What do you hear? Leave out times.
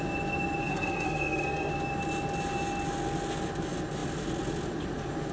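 Interior running noise of a Singapore MRT East-West Line train car: a steady rumble with a constant electric whine.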